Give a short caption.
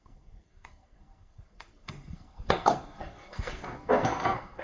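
Scattered small clicks and plastic rustling from hands working a nylon zip tie around a bundle of fan wires.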